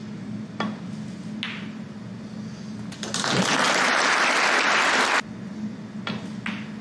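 Snooker cue striking the cue ball about half a second in and a sharp click of ball on ball shortly after, then audience applause for about two seconds that cuts off suddenly. Two more ball clicks follow near the end.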